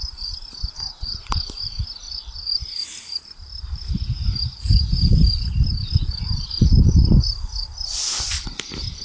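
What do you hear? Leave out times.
Crickets chirping steadily in a meadow, a continuous high pulsing trill.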